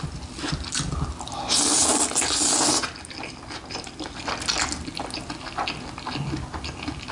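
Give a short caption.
Close-up wet chewing and slurping of spicy mixed cold noodles, with many short wet clicks and smacks.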